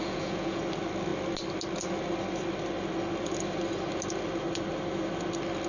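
Small Lego-compatible plastic bricks clicking as they are pressed and snapped together by hand: a sharp snap about one and a half seconds in, two quicker clicks right after, and a few fainter clicks a couple of seconds later, over a steady low hum.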